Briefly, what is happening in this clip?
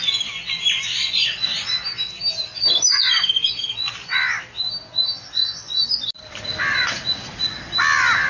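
Birds calling and chirping outdoors in short repeated calls, over a steady high pulsing trill.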